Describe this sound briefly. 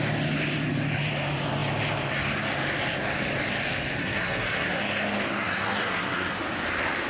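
Propeller aircraft engine running steadily.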